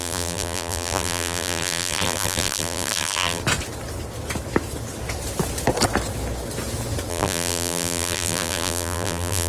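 Footsteps on a path littered with dry cane, the dry stalks and leaves crackling and snapping underfoot. A cluster of sharp snaps comes about two to three and a half seconds in, the loudest just after three seconds, followed by a few single cracks.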